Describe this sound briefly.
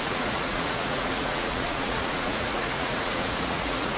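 Steady rain: an even hiss with the odd louder drop standing out now and then.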